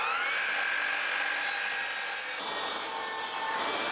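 Evolution brushless sliding mitre saw spinning up with a rising whine, then cutting at an angle through a length of tanalised timber, and winding down with a falling whine near the end.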